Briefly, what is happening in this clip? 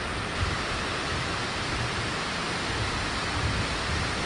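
Rain pattering steadily on a tarp shelter, a dense, even hiss.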